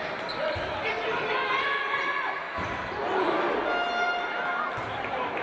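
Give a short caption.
Indoor handball play: the ball bouncing on the wooden court, short shoe squeaks, and players' and spectators' voices echoing in a large hall.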